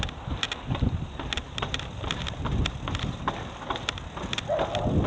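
Mountain bike rolling downhill over a rough concrete path: tyre rumble with frequent irregular rattles and clicks from the bike, and wind on the microphone.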